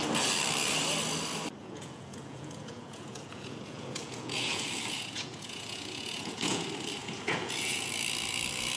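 Ghost SL AMR full-suspension mountain bike being ridden: the rear hub's freewheel buzzes and clicks as it coasts over a steady rolling noise. Two sharp knocks a little under a second apart come just past the middle.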